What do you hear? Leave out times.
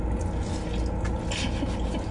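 Someone chewing and biting into a Burger King Whopper, with a few short, soft scraping noises, over a steady low hum.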